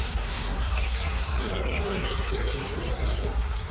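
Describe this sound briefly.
A bumblebee buzzing around flowers, passing close a few times, while small birds chirp in quick short notes. A low wind rumble on the microphone runs underneath.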